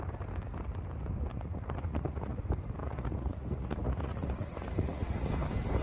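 Low rumble of a jetBlue Airbus A320's engines as it approaches low on final to land, with wind buffeting and crackling on the microphone. A thin engine whine comes in near the end.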